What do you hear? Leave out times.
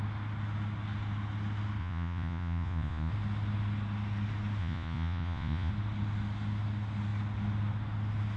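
Claas Mega 218 combine harvester running under load while cutting rapeseed: a steady, unchanging drone of engine and threshing machinery with a deep constant hum.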